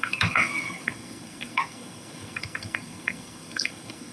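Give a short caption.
Typing on a computer keyboard: bursts of quick key clicks separated by short pauses.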